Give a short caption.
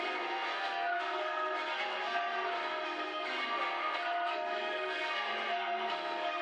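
Church tower bells rung in full-circle change ringing: a rapid, even stream of bell strokes, several bells of different pitch following one another in rounds or changes, starting abruptly.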